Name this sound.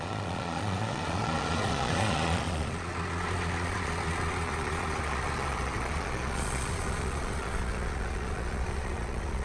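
truck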